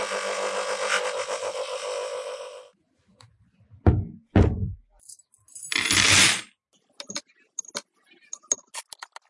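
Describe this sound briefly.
Restoration workshop noises.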